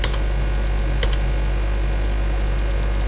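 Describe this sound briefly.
Steady low electrical hum with a few scattered, isolated clicks of a computer keyboard.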